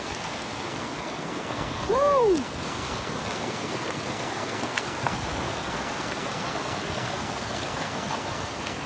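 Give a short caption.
Steady rush of a shallow mountain stream running over rocks.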